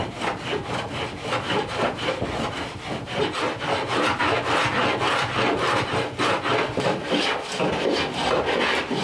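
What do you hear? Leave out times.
Hand tools working pine boards.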